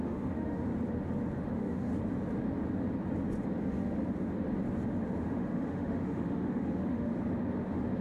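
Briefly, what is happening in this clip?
Steady road and engine noise heard inside a moving car's cabin: an even low drone with a faint steady hum.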